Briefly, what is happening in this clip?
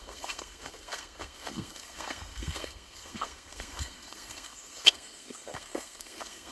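Footsteps of a person walking at a steady pace along a dirt and grass track, feet scuffing soil and stones, with a few sharper clicks along the way.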